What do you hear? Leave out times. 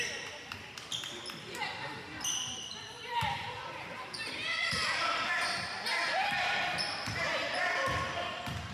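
A basketball bouncing on a hardwood gym floor during play, amid voices calling out, all echoing in the large hall.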